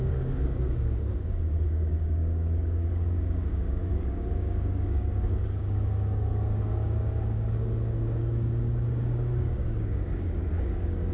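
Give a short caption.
Car engine and road noise heard from inside the cabin while driving.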